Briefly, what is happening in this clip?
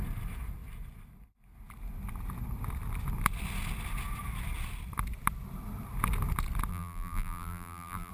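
Wind buffeting the microphone of a GoPro HD camera in its housing, strapped to the strut of a flying kitesurfing kite.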